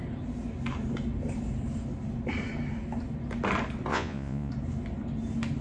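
Eating sounds: small clicks of chewing and handling hard-shell tacos, with one sharp loud crunch a little past halfway and a smaller one just after. A steady low hum lies underneath.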